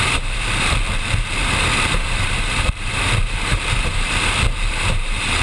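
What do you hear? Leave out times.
Offshore powerboat running at speed: a steady engine drone mixed with a low wind rumble on the bow-mounted microphone, broken by frequent short thumps as the hull crosses the chop.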